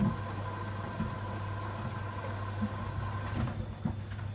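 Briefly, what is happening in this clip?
Beko front-loading washing machine in its rinse cycle: the drum motor hums steadily while water sloshes in the drum, with a few thuds as the wet laundry drops.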